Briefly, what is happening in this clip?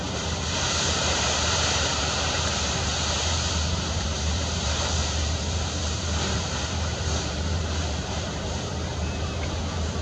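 Steady low rumble with an even hiss over it.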